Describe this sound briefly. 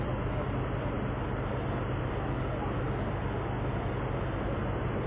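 A ship's engine runs with a steady low hum under a loud, even rushing of wind and water.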